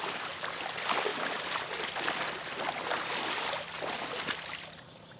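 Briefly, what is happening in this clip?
A person in waders wading out through reeds into shallow water.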